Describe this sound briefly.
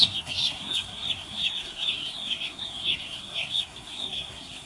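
A flock of Cornish cross broiler chicks peeping continuously, many short high chirps overlapping.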